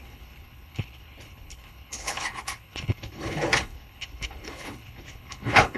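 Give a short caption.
Irregular light metallic clicks and clinks from small steel parts and hand tools being handled.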